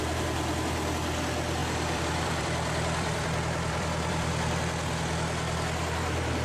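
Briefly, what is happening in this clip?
1954 Ford NAA tractor's four-cylinder gas engine idling steadily.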